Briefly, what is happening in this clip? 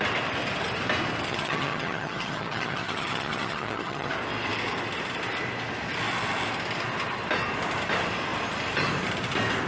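Double-stack intermodal train's well cars rolling past on steel rails: a steady rolling noise of wheels on track.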